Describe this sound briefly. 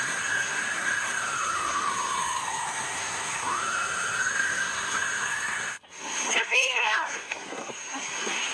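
Emergency vehicle siren in a slow wail, over a steady hiss. Each cycle rises quickly, holds high.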